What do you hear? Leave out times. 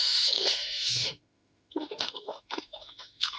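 Close-miked chewing of steamed chicken momo, in irregular bursts of mouth sounds with short pauses between them.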